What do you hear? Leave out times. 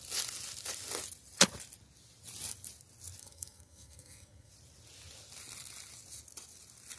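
Scattered rustling and crackling in dry moss and forest litter during mushroom picking.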